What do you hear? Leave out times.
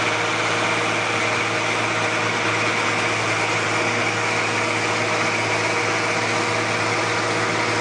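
Fiat 180-90 tractor's six-cylinder diesel engine working under load while pulling a mounted plough through the soil.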